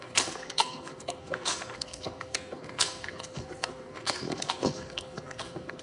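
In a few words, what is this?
tiger cub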